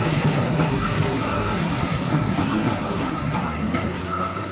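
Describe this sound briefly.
BR Standard Class 4MT tank engine 80097 pulling away under steam, a loud rushing hiss of steam that slowly fades as it leaves. Several short, high squeals come and go through it.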